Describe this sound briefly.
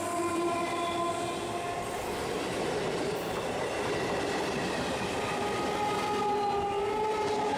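Electric multiple unit local train running through a station at speed close by, its wheels rumbling and clattering along the passing coaches.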